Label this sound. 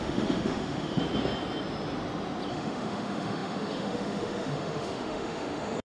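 tram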